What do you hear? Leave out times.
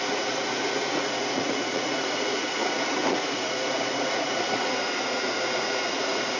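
Car interior noise at highway speed: a steady rush of road and wind noise with a whine from the car's engine and drivetrain.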